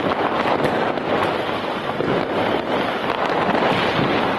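Continuous din of many New Year's Eve fireworks going off at a distance: countless bangs and crackles merging into a steady noise, with a few sharper cracks standing out.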